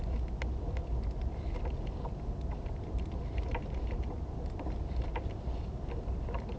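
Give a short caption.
Steady low wind-and-water rumble.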